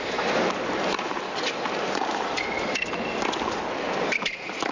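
Tennis rally on a hard court: sharp pops of racket strings hitting the ball and the ball bouncing, several times over, over steady crowd noise. Two brief high sneaker squeaks come a little past halfway.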